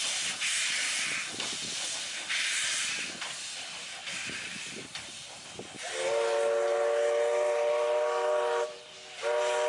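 Steam locomotive pulling away, its exhaust chuffing and hissing about once a second. About two-thirds of the way through, its steam whistle sounds a long, loud chord of several notes, breaks off briefly near the end and starts again.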